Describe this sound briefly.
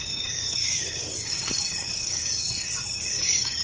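Chorus of crickets and other night insects: a steady, high shrill with an even pulsing beat, and faint rustles and knocks at times.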